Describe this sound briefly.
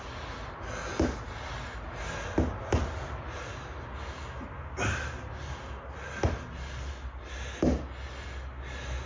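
A man's forceful breaths under exertion during leg raises.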